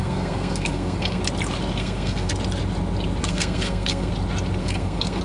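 Steady low hum of a car's idling engine heard inside the cabin, with scattered small clicks and smacks of chewing and handling food.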